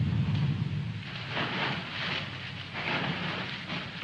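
Soft rustling of a scuffle, clothing and bodies shifting, over the steady hiss of an old optical film soundtrack, swelling a little twice.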